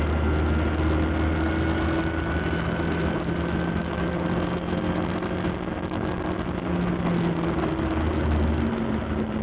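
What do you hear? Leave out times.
Onboard sound of a 1300cc Locost race car's engine at racing speed, its revs rising and falling again and again.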